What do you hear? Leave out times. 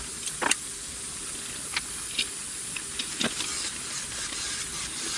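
Scattered small clicks and taps of a screwdriver and screws as a circuit board and its bridge rectifier are fastened to an aluminium heatsink, over a faint steady hiss.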